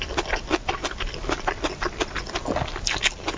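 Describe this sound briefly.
Close-miked chewing of a mouthful of rice and braised food: a steady run of small wet clicks and smacks.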